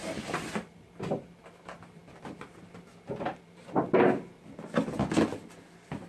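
Cardboard packaging being handled: a rustling scrape as the inner box slides out of its printed outer sleeve, scattered knocks, and one loud thud about four seconds in.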